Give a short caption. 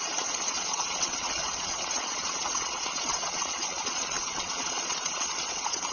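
Steady stream of water gushing from a pipe outflow and splashing into open water.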